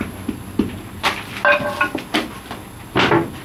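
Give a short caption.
Bread dough being pressed and stamped on a stone slab with a wooden-handled bread stamp (chekich): a string of irregular knocks and taps.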